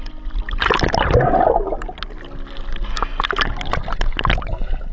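Water splashing, sloshing and gurgling around an action camera moving between the surface and just under it, as a freediver grapples a speared kingfish. Irregular sharp splashes come throughout.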